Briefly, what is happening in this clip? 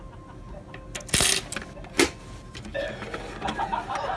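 Yen coins being pushed into a green plastic coin-sorting bank.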